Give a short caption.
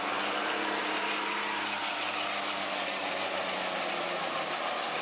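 Diesel engines of a loaded log truck and the wheeled skidder towing it, running loud and steady under load with shifting engine tones.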